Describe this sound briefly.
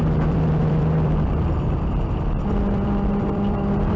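A truck engine drones steadily at highway speed with road noise, heard from inside the cab.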